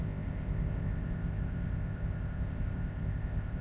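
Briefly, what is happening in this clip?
Versatile loader tractor's diesel engine running steadily as the tractor is driven.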